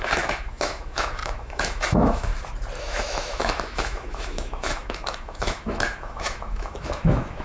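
A deck of round animal totem oracle cards being handled and shuffled by hand: faint scattered clicks and rustles of card stock, with one louder knock a little over one and a half seconds in.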